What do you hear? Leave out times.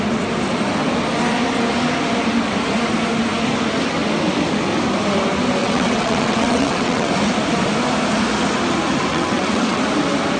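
Several midget race cars' four-cylinder engines at racing speed inside an arena, a loud, unbroken engine drone whose pitch keeps rising and falling as the cars power down the straights and lift for the turns.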